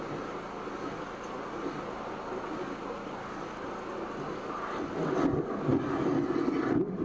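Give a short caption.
High-pressure drain jetter blasting water through a blocked rainwater drain pipe with a turbo drill nozzle, making a steady rushing noise with splashing water.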